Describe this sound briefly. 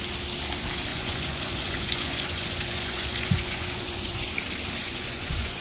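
Pond fountain spray falling back onto the water: a steady soft hiss of splashing water.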